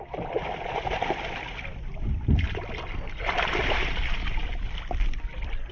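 Water splashing as a hooked fish thrashes at the surface and is scooped into a landing net, in two bouts of splashing a couple of seconds apart.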